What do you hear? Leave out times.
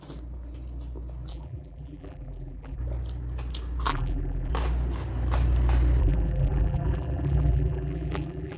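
A person chewing and crunching food close to the microphone.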